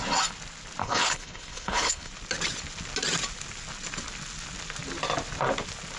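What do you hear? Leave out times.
Food frying in a pan while a metal utensil stirs and knocks against it.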